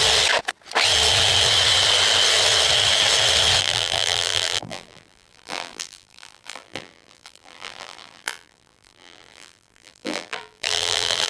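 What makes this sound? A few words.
power tool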